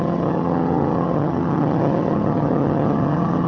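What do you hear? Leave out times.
The 2015 Nissan Titan's 5.6-litre V8 running at full throttle under heavy load, pulling a truck-pull sled.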